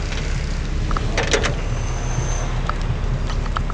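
Fire engine's engine idling with a steady low hum. A quick cluster of sharp metallic clanks about one and a half seconds in, with a few lighter clicks later, comes from a firefighter climbing down the ladder's rungs.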